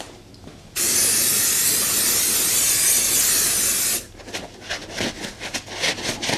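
Aerosol cleaner sprayed onto a motorcycle engine's crankcase: a short burst, then a steady hiss lasting about three seconds. Then the casing is scrubbed with a brush in quick strokes, about four or five a second.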